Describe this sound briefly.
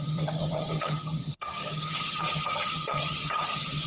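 Garlic and diced pork sizzling in a stainless steel pot while a metal ladle stirs them, clinking and scraping against the pot.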